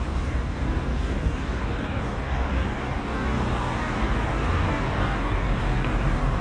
soundwalk between westphalweg and ullsteinstraße
the city, the country & me: september 4, 2013
Berlin, Germany, 4 September 2013, 11:25